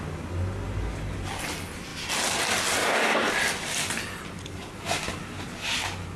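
Rustling and light knocks from handling a car-stereo head unit and its packaging, with the loudest rustle about two and a half seconds in.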